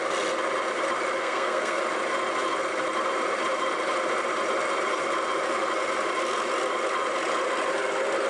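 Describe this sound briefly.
Bench drill press running steadily under load, its chuck spinning a hot-melt glue stick pressed into a wooden board so that friction burns a hole. A constant mechanical hum with a steady whine and rattle throughout.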